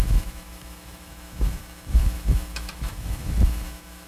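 Soft, irregular low thumps of a handheld microphone being gripped and shifted in the hand, over a faint steady electrical hum.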